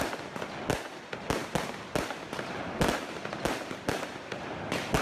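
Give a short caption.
Fireworks display.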